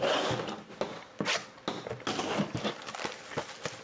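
Sealed cardboard trading-card box being unwrapped and opened by hand: plastic wrap crinkling and tearing for about the first second, then a quick run of sharp clicks, taps and scrapes of cardboard being handled.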